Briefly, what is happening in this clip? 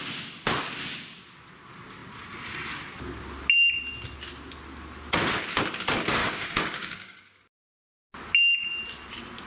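Pistols firing in rapid strings of shots, several shooters at once, with a short high beep before each string.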